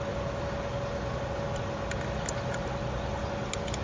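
Steady low background rumble with a faint steady hum above it, and a few light clicks near the end.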